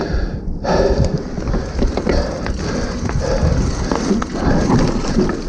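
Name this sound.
breathing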